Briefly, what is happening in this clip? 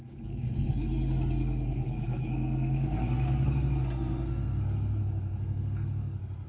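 Pickup plow truck's engine running and revving, swelling and easing off several times as it drives and works the snow.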